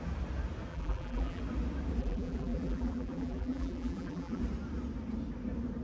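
Hong Kong double-decker tram running along its tracks, heard from the upper deck: a steady low rumble, with a steady hum setting in about a second in.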